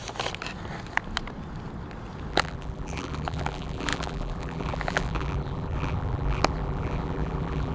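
Barbecue honey truffle chips being bitten and chewed: scattered sharp crunches and crackles, over a low rumble that grows louder toward the end.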